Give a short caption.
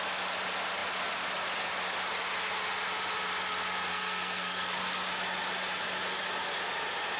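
Kubota ARN460 combine harvester running under load as it cuts and threshes rice: a loud, steady mechanical din from its diesel engine and threshing works, with a constant low hum underneath.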